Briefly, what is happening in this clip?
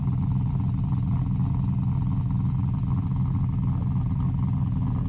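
High-compression, solid-cam 351 Cleveland V8 in a Ford XE sedan idling steadily through its full-length exhaust.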